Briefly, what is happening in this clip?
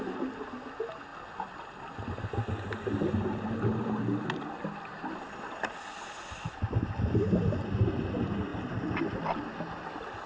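Scuba regulator exhaust bubbles, heard underwater.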